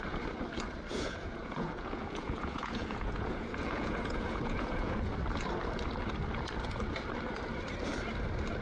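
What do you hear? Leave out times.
Electric mountain bike descending a rough forest trail: tyres rumbling and crunching over gravel and rock, with frequent knocks and rattles from the bike over bumps.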